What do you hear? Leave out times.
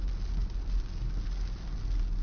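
Car driving on a wet road, heard from inside the cabin: a steady low rumble of engine and tyres, with the engine note rising and easing now and then.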